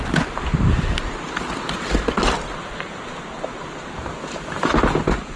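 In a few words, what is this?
vehicle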